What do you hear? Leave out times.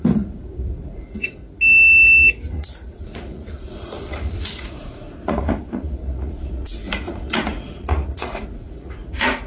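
Multimeter continuity beeper sounding as the test probes touch the electric kettle's base contacts, signalling a closed circuit.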